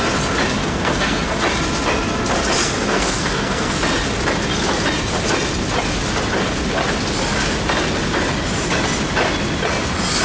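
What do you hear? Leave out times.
Freight cars of a Norfolk Southern train (covered hoppers, boxcars and tank cars) rolling past at close range, a steady loud rumble with the wheels clacking over the rails.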